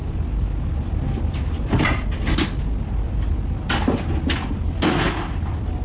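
Wooden cabinet panels knocking and clattering as a door panel is pulled off a built-in cabinet being dismantled and handled near a pile of boards: a run of sharp wooden knocks starting about a third of the way in, the loudest near the end.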